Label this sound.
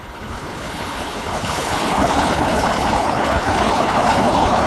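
train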